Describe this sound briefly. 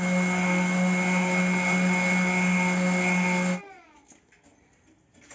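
Electric orbital sheet sander running steadily on plywood with a loud buzzing hum.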